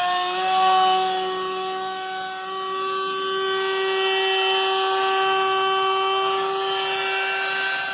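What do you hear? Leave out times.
Brushless electric motor (Racerstar 3536 1200kv) spinning a Gemfan 10x6 propeller on an RC paramotor.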